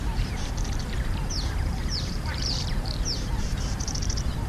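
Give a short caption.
Wild birds calling: many short, high, falling chirps repeated over and over.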